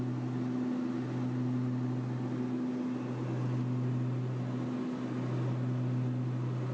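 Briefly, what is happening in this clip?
Twin PT6A turboprops and propellers of a Beechcraft Super King Air 200 droning steadily, heard from inside the cockpit.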